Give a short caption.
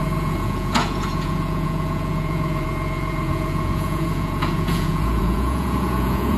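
Iveco garbage truck's diesel engine working along the kerb.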